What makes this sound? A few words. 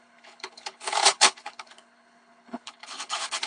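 cordless drill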